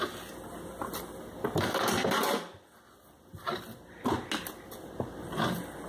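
Sliced onions and bell pepper strips being piled by hand into a crock pot's stoneware insert: soft rustling and handling with a few sharp clicks of pieces against the crock.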